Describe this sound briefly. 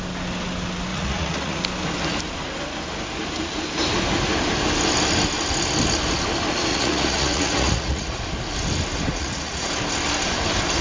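Caterpillar 320D hydraulic excavator's diesel engine running under load as it digs and loads rock into a dump truck, with a few sharp knocks of stone and gravel.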